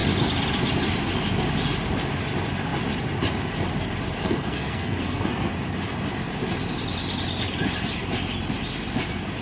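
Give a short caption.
Narrow-gauge passenger train running away along the track, its rumble fading, with the wheels clicking sharply over the rail joints.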